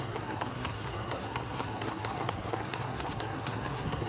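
Hoofbeats of two Marwari horses on a paved road: a quick, uneven clip-clop of many hoof strikes over a steady low hum.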